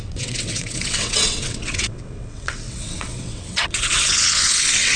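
Clear protective plastic film being peeled off an espresso machine, crinkling and crackling in short bursts. Near the end it becomes one longer, hissing peel as a sheet comes away from the group head.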